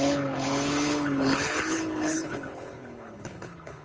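A car engine held at high revs while its rear tyres spin and squeal, one steady, slightly wavering pitch that fades away over the last two seconds.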